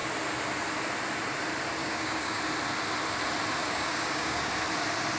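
A heavy diesel engine running steadily at constant speed: an even mechanical drone with a steady low hum.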